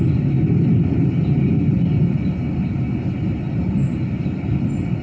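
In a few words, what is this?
thunder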